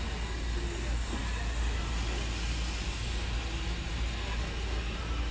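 Steady low rumble with an even hiss: the background noise of a large store picked up by a moving phone microphone, with a few faint snatches of distant voices.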